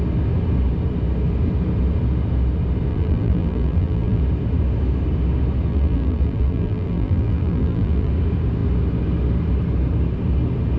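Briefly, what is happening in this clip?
Cabin drone of a Dash 8-400's Pratt & Whitney PW150A turboprop engines and propellers running steadily, heard from inside the passenger cabin. It is a constant low hum with steady tones and no change in level.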